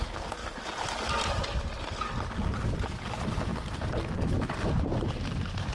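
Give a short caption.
Mountain bike ridden over rough forest singletrack: tyres rolling over dry leaves and twigs, with frequent knocks and rattles from the bike over bumps and a low rumble underneath.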